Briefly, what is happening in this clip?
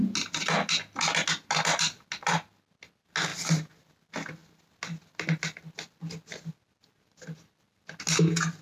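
Irregular plastic clicks, taps and knocks from a Dyson vacuum's cyclone unit being handled and screwed together with a small screwdriver.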